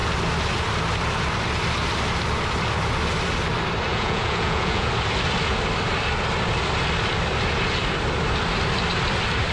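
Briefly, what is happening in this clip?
Heavy farm machinery, a combine harvesting corn with a track tractor and grain cart alongside, running steadily: a low engine hum under an even rush of machine noise that holds without change.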